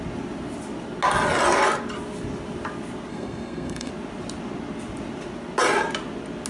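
A metal spoon scraping and clinking against a frying pan and a ceramic plate as curry is dished out: two loud scrapes, one about a second in lasting over half a second, the other about five and a half seconds in, with faint clinks between them.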